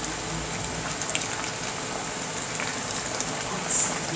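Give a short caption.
Coconut-milk fish stew simmering in a frying pan, a steady bubbling hiss, with a few light clicks of a spatula against the pan as the sauce is spooned over.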